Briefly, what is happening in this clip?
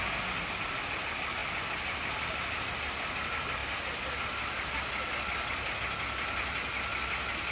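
Heavy diesel engine of a wheel loader running under load as it tows a bus by cable.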